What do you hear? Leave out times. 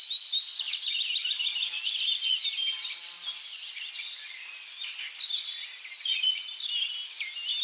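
A chorus of small songbirds chirping and trilling at once: many high, quick calls overlapping with no pause.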